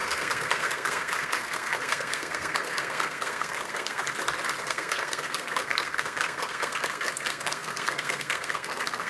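A large crowd applauding: a dense, steady patter of many hands clapping, tapering slightly toward the end.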